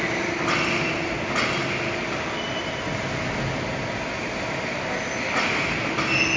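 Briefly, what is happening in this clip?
400-ton hydraulic CNC press brake running.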